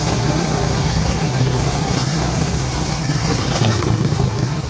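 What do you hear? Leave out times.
ATV engine running at a steady pitch while riding along a dirt trail, with occasional short knocks and rattles.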